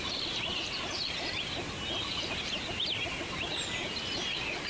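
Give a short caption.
Many small birds chirping together, a dense, steady chorus of short, high, overlapping calls.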